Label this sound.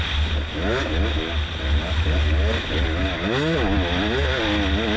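motorcycle engine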